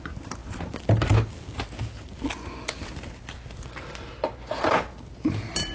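Sleeved trading cards in rigid plastic toploaders being handled and sorted: a few scattered rustles and short clicks, with a sharp click about halfway through.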